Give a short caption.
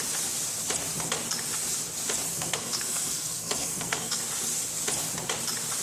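Aluminium foil container press running, its die stamping trays out of a foil sheet: a steady hiss with frequent clicks and knocks over a low hum.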